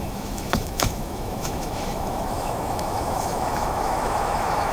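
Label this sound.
tent stake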